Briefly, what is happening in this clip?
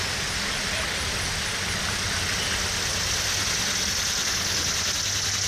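Outdoor background noise with faint, indistinct voices and a steady low rumble.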